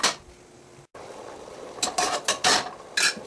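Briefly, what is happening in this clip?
Kitchen clatter.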